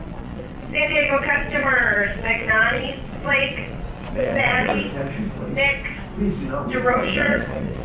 waiting at the airport
2010 04 25 waiting in the denver airport for a flight to san francisco.